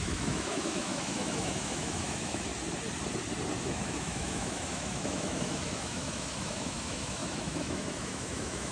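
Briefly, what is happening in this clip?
Water gushing under mains pressure from a sheared-off fire hydrant: a steady, loud rush of spray falling and splashing on the street.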